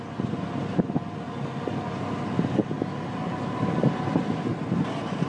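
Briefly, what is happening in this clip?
Ride-on miniature railway locomotive running steadily along the track.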